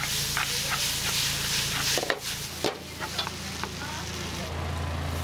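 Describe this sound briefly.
Pasta sizzling in a frying pan as it is stirred and tossed.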